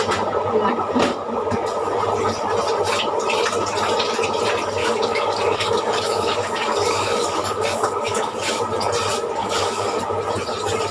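Tap water running into a kitchen sink during dish washing, with scattered clinks, over a steady low hum.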